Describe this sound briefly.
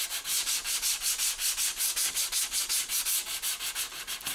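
Hand sanding block with sandpaper rubbing back and forth along the edge of a PVC trim board, in quick, even rasping strokes.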